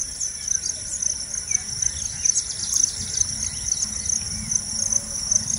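Insects, crickets or similar, chirring in a steady high-pitched chorus with small quick pulses, over a faint low rumble.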